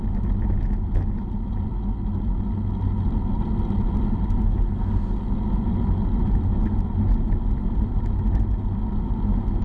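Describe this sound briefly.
Wind rushing over the microphone of a bike-mounted camera on a fast downhill ride, with tyre and road rumble underneath.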